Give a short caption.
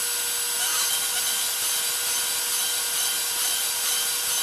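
DeWalt 611 trim router spinning at high speed on a CNC machine, its 1/8-inch single-flute bit milling a 1/4-inch aluminium plate: a steady high whine over the hiss and scrape of the cut.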